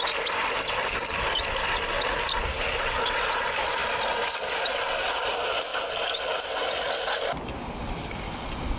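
Plastic toy construction vehicles pushed through wet sand: gritty scraping with a quick run of small clicks and rattles from the plastic parts and tracks. About seven seconds in it drops suddenly to a quieter low rumble.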